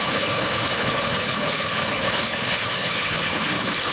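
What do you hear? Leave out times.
Mudd Ox Ven38 amphibious tracked ATV running steadily as it drives on Adair tracks through a flooded swamp trail.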